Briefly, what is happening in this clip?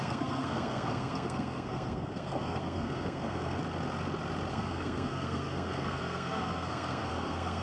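New Holland TN75DA tractor's diesel engine running steadily at low speed as the tractor drives slowly over gravel.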